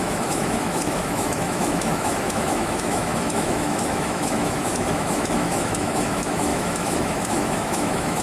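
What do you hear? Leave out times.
Gear-cutting machine running, its toothed cutter cutting teeth into a steel gear blank: a steady mechanical clatter with a regular light ticking.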